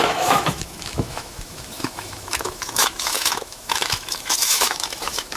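Aluminium foil on a baking tray crinkling and rustling, with scattered clicks and knocks as the tray of hot meatballs is handled.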